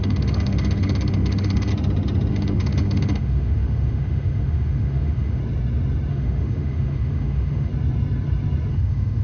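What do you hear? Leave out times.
ATR 72-600 turboprop, its Pratt & Whitney PW127 engines and six-blade propellers droning steadily at a low pitch, heard inside the cabin.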